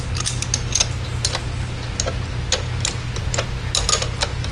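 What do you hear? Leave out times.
Irregular light metallic clicks and ticks as a motorcycle's rear axle nut is worked loose by hand, over a steady low hum.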